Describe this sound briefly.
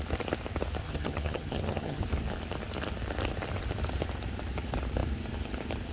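Steady rain falling on a wet road and its surroundings, a dense spatter of many separate drops.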